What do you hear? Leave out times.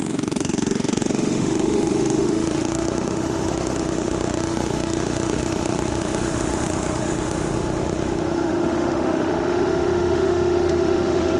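Minibike engine running steadily under way at a constant throttle.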